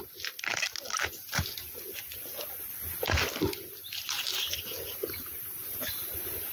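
Crackling and rustling of dry bamboo leaves and twigs underfoot and against the body, in irregular bursts, with a louder snap about three seconds in.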